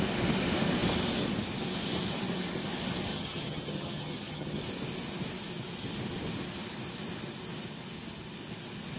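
Passenger train running on the rails, heard from an open coach window: a steady rumble of wheels and coaches with a continuous high-pitched wheel squeal over it, as on a curve.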